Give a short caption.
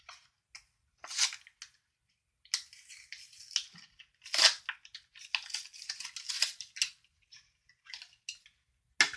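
A die-cast toy car's blister pack being torn open by hand: cardboard backing and plastic blister crackling, ripping and crumpling in short bursts.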